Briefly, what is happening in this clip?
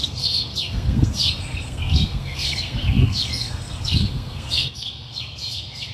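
Small songbirds chirping and twittering rapidly and continuously.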